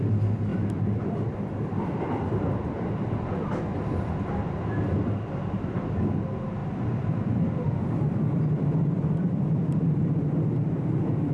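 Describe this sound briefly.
Inside the passenger cabin of a 221 series electric train running between stations: a steady rumble of wheels on rail under a low motor hum.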